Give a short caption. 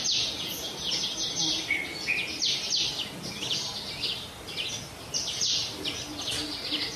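Small birds chirping in quick repeated runs of high notes.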